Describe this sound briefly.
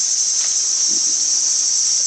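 Crickets trilling in a steady, continuous high-pitched chorus.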